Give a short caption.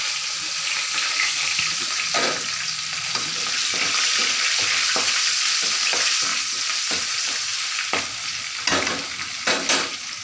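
Hot oil sizzling loudly in a steel kadai as a tempering of mustard seeds and curry leaves fries.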